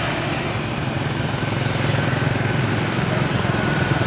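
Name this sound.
motor scooter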